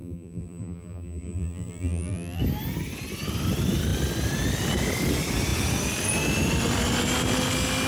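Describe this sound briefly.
Electric OMPHOBBY M7 RC helicopter spooling up on its brushless motor, set to a 2050 rpm headspeed.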